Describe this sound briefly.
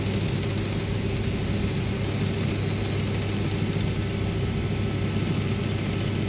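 Steady drone of a helicopter in flight, heard from inside the cabin: a strong low hum of rotor and engine with a faint steady high whine above it.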